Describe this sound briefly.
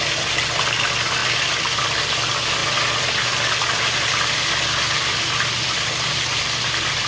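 Pieces of ginger-boiled chicken frying in hot oil in a wok: a steady sizzle with fine crackling as more pieces are laid in.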